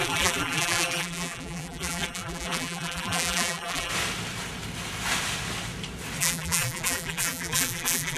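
Plastic bags and sheeting rustling and crinkling as they are pulled off wrapped, still-damp clay totems, ending in a quick run of sharp crinkles in the last three seconds.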